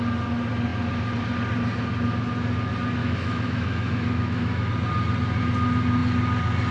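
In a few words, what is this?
diesel locomotive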